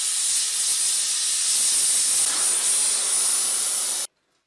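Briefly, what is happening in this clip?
A gas torch hissing steadily, cut off abruptly.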